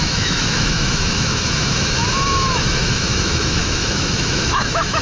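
Bridal Veil Falls pouring down at close range: a steady, heavy rush of falling water and spray.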